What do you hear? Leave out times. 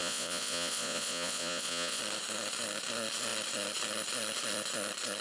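Pulsed MIG welding arc laying a bead with 70-30 copper-nickel wire: a steady buzz with a fast, even pulse.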